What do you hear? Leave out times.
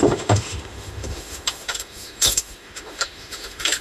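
Irregular metallic clinks, taps and knocks of hand tools and hose fittings being handled in a motorcycle's engine bay, with a few louder clatters.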